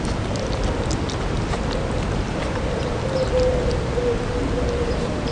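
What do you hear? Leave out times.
Cat eating from a plastic tray: faint, irregular clicks of chewing, over a steady hum.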